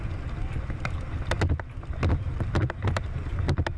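Bicycle rolling over a cracked paved path, picked up by a handlebar-mounted camera: a steady low rumble of road and wind with frequent sharp knocks and rattles as the bike jolts over the cracks, coming thicker in the second half.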